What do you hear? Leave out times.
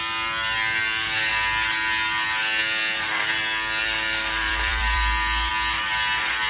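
Philips Series 3000 electric beard trimmer running with a steady buzz while it cuts beard stubble, its pitch dipping briefly now and then.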